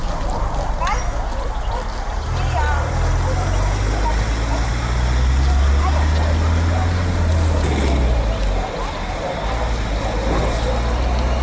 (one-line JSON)
{"title": "Varazdin, Croatia - Horses in the pasture", "date": "2016-07-28 17:00:00", "description": "Horses eating grass in the pasture. A couple of girls riding horses (and one is talking to her horse). Sunny summer afternoon.", "latitude": "46.33", "longitude": "16.34", "altitude": "170", "timezone": "Europe/Zagreb"}